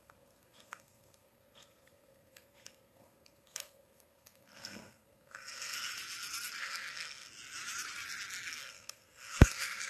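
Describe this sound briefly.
Small plastic toy monster truck being handled: faint light clicks and rattles.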